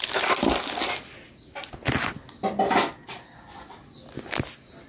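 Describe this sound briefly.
Plastic and cardboard packaging crinkling and rustling as it is handled, in irregular bursts.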